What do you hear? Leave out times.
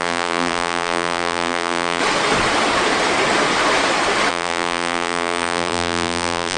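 Flowing water rushing steadily, like a stream, with no tone or rhythm in it.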